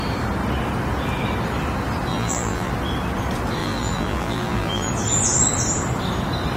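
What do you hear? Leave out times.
Birds chirping over steady outdoor background noise.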